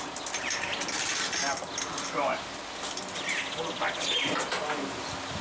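Irregular metal clinks and knocks as an engine is worked down into an Austin-Healey 100/6's engine bay, with a couple of brief rattles, one of them near the end.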